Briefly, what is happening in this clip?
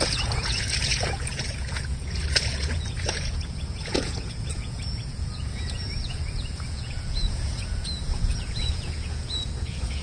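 Huskies wading and swimming, with light irregular water splashing and sloshing over a steady low outdoor rumble.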